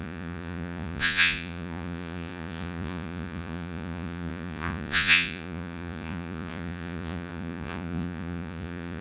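Two short, sharp clattering noises about four seconds apart, each a quick double hit, over a steady low hum.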